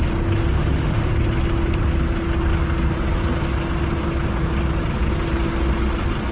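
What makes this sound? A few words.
van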